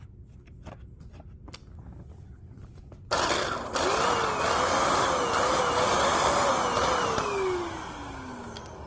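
Bissell 3-in-1 Turbo stick vacuum switched on about three seconds in, its motor and spinning brush roll running with a wavering hum. It is switched off near the end, and the motor's pitch falls as it winds down. Before it starts there are a few light handling clicks.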